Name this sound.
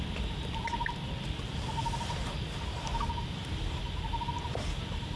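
animal call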